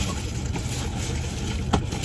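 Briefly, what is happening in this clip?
Steady background rumble and hiss.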